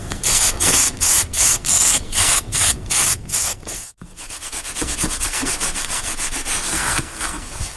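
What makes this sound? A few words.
spray can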